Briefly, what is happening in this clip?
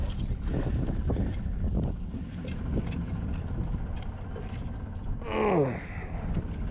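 Low, steady rumble of a small boat's outboard motor running at idle.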